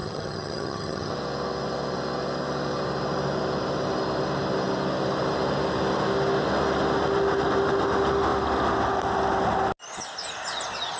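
Road vehicle on a highway, its engine hum and tyre noise growing steadily louder as it approaches, cut off abruptly about nine and a half seconds in. After the cut, birds chirp and call over a quieter background.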